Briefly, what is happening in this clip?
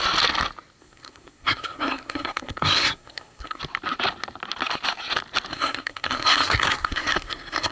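Close scraping and crackling rubs against the camera's housing, with many sharp taps scattered through.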